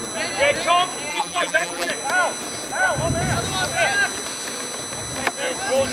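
Several voices shouting and calling across the ground during an Australian rules football match, heard at a distance, with a couple of short sharp knocks.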